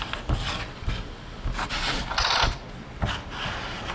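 Plastic button-football discs being flicked and clicking against each other and the game table: scattered sharp taps, with a brief louder rasp about two seconds in.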